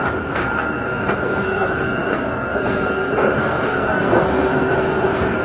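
Steady hum and hiss of a Paris Métro MP05 driverless train's onboard equipment while it stands in the tunnel, with a few faint clicks.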